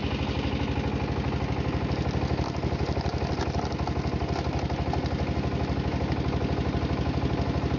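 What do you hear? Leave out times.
Engine driving a hydraulic log splitter, running steadily with an even, fast pulse, as the ram pushes logs through the splitting wedge.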